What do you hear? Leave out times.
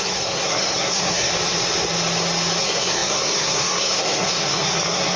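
Ponsse forwarder with a Fiberpac 370 brash baler running: a steady, loud din of diesel engine and hydraulics.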